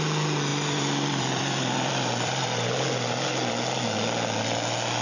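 Super Farm class pulling tractor's diesel engine running flat out while it drags a weight-transfer sled, a steady loud drone whose pitch slowly sinks as the sled's load builds.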